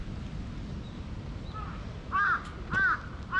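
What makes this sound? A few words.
crow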